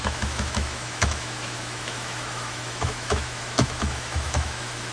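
Computer keyboard keys tapped in short, irregular runs, deleting old text and typing a new file name, over a low steady hum.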